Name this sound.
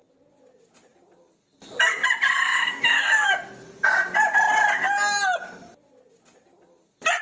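rooster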